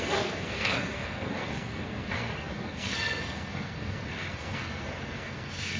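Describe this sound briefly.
Covered hopper cars of a frac sand freight train rolling past, their wheels clacking over the rail joints.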